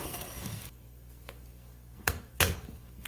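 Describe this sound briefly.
Shop vacuum running steadily as its hose sucks up the aluminium grinding dust and metal shavings.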